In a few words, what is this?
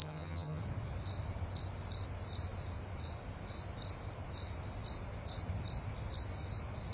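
cricket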